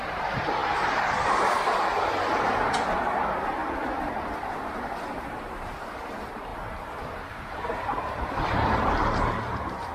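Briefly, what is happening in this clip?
City street traffic: a vehicle drives past.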